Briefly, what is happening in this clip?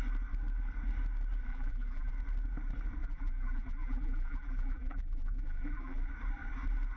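Mountain bike riding down a dirt singletrack, heard from a camera on the bike: a constant, loud, low rumble of wind and tyre-and-trail vibration.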